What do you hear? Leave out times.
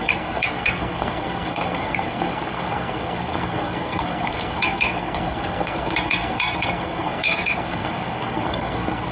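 Chicken adobo sauce simmering uncovered in a pan, a steady low bubbling as the vinegar cooks off.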